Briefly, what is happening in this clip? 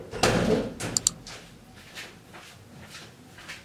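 Scattered knocks and clatter of household doors or cupboards being handled.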